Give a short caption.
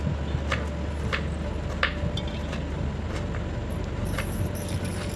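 Kitchen knife slicing bell pepper into strips on a wooden cutting board, each stroke ending in a sharp tap of the blade on the board.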